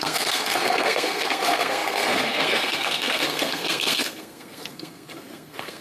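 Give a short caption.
A deck of sleeved Yu-Gi-Oh cards being shuffled in the hands.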